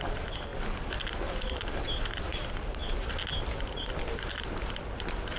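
Small birds chirping, short high notes and sharp chips coming irregularly, over a low wind rumble on the microphone.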